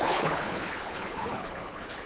Coz-pors, Trégastel, France - Burping Water under a small cave [Coz-pors]
Les vagues font bloupbloup dans une petite cavité sous un rocher.
The waves are glougloubin a small cavity under a rock.
April 2019.
/Zoom h5 internal xy mic
France métropolitaine, France, April 2019